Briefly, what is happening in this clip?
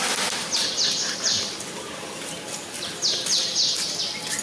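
Birds chirping in short repeated bursts of high notes, with scattered sharp clicks and a few louder knocks.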